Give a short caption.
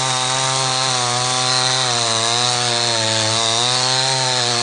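Two-stroke chainsaw running at full throttle while cutting through a thick tree trunk, its pitch wavering as the chain bites into the wood.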